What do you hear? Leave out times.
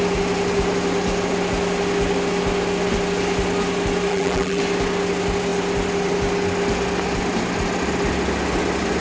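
Steady machine hum: a motor or engine running at an unchanging speed, with a constant low tone over a noisy drone.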